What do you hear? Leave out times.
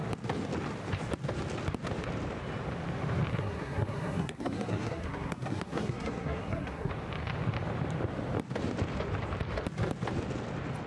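Aerial fireworks display: comets launching in fans and shells bursting overhead, a continuous run of rapid, irregular bangs and crackle over a deep rumble.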